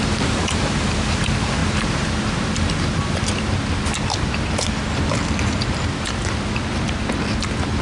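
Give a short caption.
Eating sounds: irregular sharp clicks and crunches of people chewing raw cucumber and picking cooked snails out of their shells.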